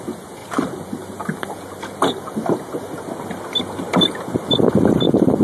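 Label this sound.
water lapping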